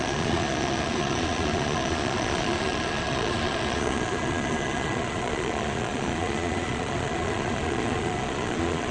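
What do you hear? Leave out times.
Steady, loud din of a tunnel washing machine line and its conveyors running in an industrial laundry: a constant dense machine noise with a low hum and a few steady whining tones.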